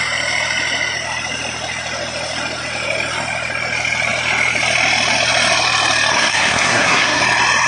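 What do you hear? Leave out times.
Solis 5015 E 4WD tractor's diesel engine running under load as it drags a rotovator through a flooded paddy, puddling the mud.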